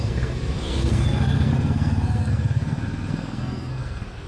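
A motorcycle engine running close by as it passes, then fading away about three seconds in.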